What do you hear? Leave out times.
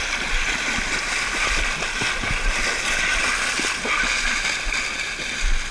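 Shallow river water rushing and splashing around an inflatable floating downstream, faint and steady with small splashes throughout.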